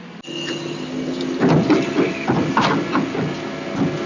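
Mobile crane's engine running steadily under load as it lifts a boat hull, with irregular knocks over it. The sound starts abruptly about half a second in.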